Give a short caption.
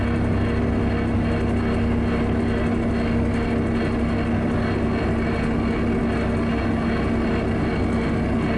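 Steady road and engine noise heard from inside a moving vehicle at highway speed: a deep rumble with a constant droning hum.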